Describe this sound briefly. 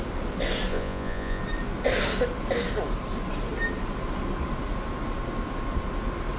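Room tone of a quiet hall.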